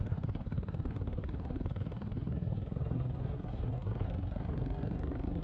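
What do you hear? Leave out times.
Royal Enfield Himalayan's single-cylinder engine running steadily while the motorcycle is ridden off-road.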